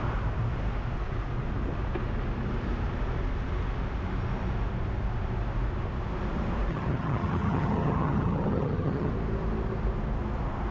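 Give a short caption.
Road traffic: motor vehicles running and passing, a steady low rumble throughout.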